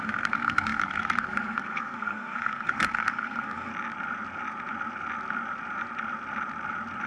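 Wind and road noise on the microphone of a camera riding on a road racing bicycle: a steady rush with scattered sharp clicks and knocks.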